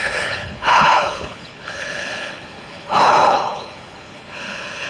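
A hiker breathing hard while walking, out of breath in the heat: three loud breaths roughly two and a half seconds apart, with quieter breaths between them.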